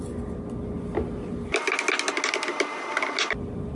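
A wooden spoon stirring punch in a plastic pitcher, knocking against the pitcher's sides in a quick run of clicks for about two seconds in the middle.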